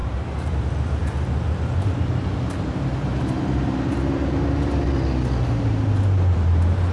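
Low, steady road-traffic rumble, with a vehicle passing that grows louder in the second half, and faint regular clicks about every 0.7 s.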